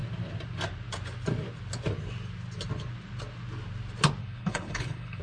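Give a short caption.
Scattered clicks, taps and clunks of hardware being handled as a double-pump fuel pump assembly is worked down into the fuel tank opening.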